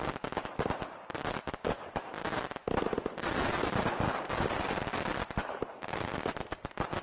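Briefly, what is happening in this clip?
A Weco Fright Night 49-shot, 14 mm consumer firework battery firing.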